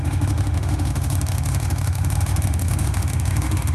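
Monster truck engine running steadily, a deep, even drone.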